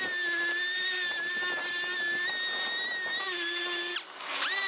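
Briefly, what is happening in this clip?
Air-powered orbital sander with a blue pad running at a steady high whine while it sands down cured urethane filler on a car bumper repair.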